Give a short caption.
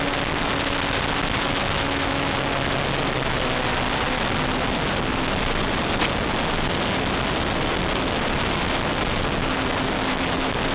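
Onboard audio of an electric FPV radio-controlled plane in flight: a loud, steady rushing noise with a faint motor and propeller hum that drifts up and down in pitch.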